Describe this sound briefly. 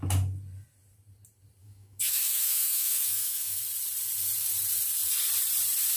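Rice-flour and bottle-gourd batter for lau chakli sizzling on a hot, oiled tawa as it is poured and spread with a ladle.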